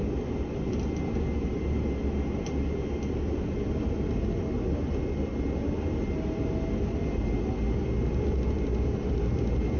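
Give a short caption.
Cab running noise of a Scania OmniLink city bus driving along: a steady low engine and drivetrain hum with tyre noise on a wet road, and a faint steady high whine.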